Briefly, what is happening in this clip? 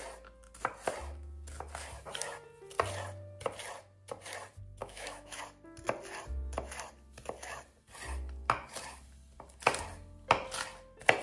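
Santoku knife dicing crisp bell peppers on a wooden cutting board: an uneven series of sharp chops as the blade cuts through onto the board.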